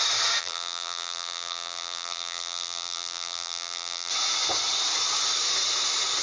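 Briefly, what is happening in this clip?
Sawmill band saw cutting lengthwise through a log: a loud, steady hissing whine of the blade running through the wood.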